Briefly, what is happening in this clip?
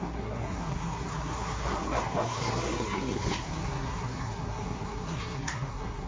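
Busy street background: a steady low rumble of traffic with a murmur of voices and a few brief, indistinct bits of speech.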